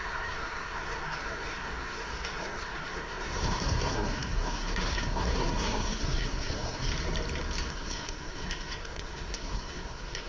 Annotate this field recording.
Recorded with contact microphones placed on the tin-plate road sign. In some way it works like a membrane "catching" not only snowflakes hitting the tin, but also the sound of cars passing by...